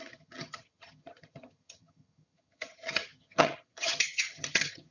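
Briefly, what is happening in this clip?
A sealed Upper Deck Premier hockey card box being torn open by hand.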